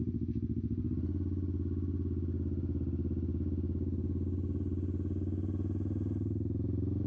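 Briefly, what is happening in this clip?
2019 Kawasaki Ninja 650's parallel-twin engine running while riding, its revs rising and falling several times.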